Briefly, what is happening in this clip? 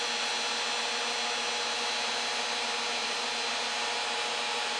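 10 kW resonant-lock induction heater running under load, a steady whine of several held tones over a hiss, as it heats an iron billet to a glow in its water-cooled copper coil.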